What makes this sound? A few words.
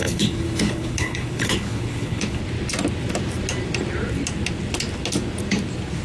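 torque wrench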